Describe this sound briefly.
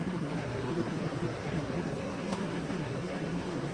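Saltwater reef aquarium's circulating water: a steady trickling, bubbling wash of running water over a low pump hum.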